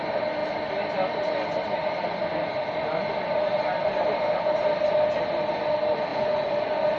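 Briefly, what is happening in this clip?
Delhi Metro Magenta Line train running between stations, heard from inside the car.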